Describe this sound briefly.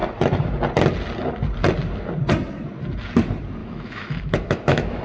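Fireworks finale.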